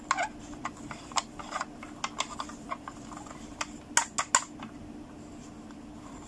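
Hard plastic clicks and taps as hands handle and turn a pink plastic toy camera: a quick irregular run of sharp clicks, the three loudest a little past three and a half seconds in, then only a few faint taps, over a faint steady hum.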